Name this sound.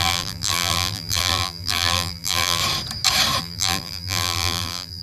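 chainsaw file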